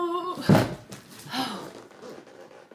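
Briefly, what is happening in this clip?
A large taped cardboard box is handled and set down: rustling, knocks and a thump.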